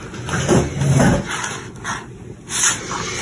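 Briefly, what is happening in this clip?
Paper journal being handled on a table: a few soft rustles and taps as the cover is opened and the pages are pressed flat.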